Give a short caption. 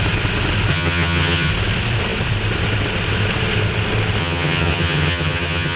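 ATK 600's Rotax single-cylinder engine running under way, heard from on the bike.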